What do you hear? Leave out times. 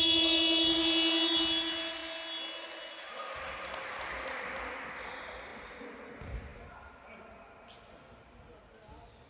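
Basketball dribbling and bouncing on a hardwood sports-hall floor amid players' shouts.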